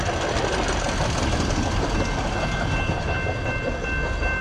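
A hi-rail maintenance-of-way pickup truck rolling along the track, its wheels rumbling on the rails, with steady high-pitched ringing over the rumble.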